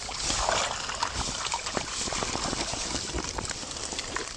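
Water trickling and dripping out of a fishing keepnet as it is lifted from the river and handled, with the wet mesh rustling and small splashes throughout.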